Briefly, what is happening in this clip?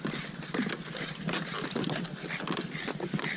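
Footsteps of hikers and a leashed pug on a wooden boardwalk.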